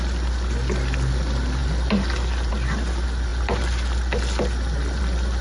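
Wooden spatula stirring pork igado in a wok, knocking against the pan a few times, over a faint simmer of the sauce and a steady low hum.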